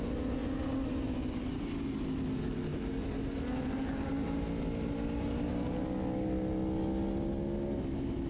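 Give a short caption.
Aprilia Tuono V4 1100 Factory's V4 engine running under way, its pitch rising and falling smoothly with the throttle over a steady rushing noise.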